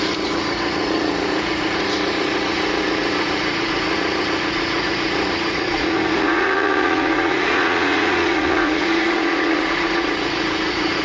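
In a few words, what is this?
car engine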